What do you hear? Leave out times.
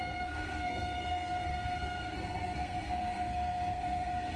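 Loaded freight wagons rolling past at speed, wheels clattering steadily, while the WAG-7 electric locomotive's horn sounds on one steady note.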